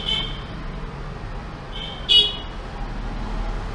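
Vehicle horn honking twice at the start and twice more about two seconds in, the last honk the loudest, over steady street-traffic noise and a low hum.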